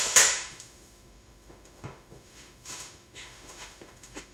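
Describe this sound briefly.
Laptops being smashed on a concrete floor.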